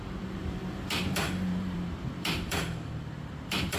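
Half-inch drive click-type torque wrench set to 250 foot-pounds, clicking as it reaches its set torque counterclockwise on a torque tester: three sharp double clicks about a second and a quarter apart.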